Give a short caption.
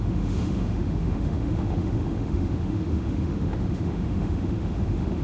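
Cabin noise inside a Boeing 737-800 on approach to land.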